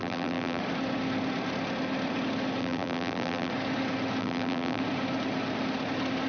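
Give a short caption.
John Deere 3025E compact tractor's three-cylinder diesel engine running steadily at constant speed, turning a rotary cutter (brush hog).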